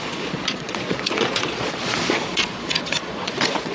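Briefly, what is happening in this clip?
Irregular crackling clicks and rustles of a landing net being handled on a padded unhooking mat with a pike lying in its mesh.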